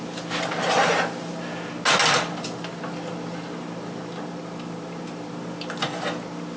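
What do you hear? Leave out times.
Stainless steel pot and utensils knocking and clanking at an electric stove.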